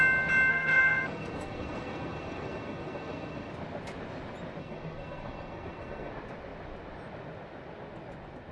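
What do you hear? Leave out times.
Diesel locomotive's multi-chime horn sounding a long chord over the loud rumble of a passing train.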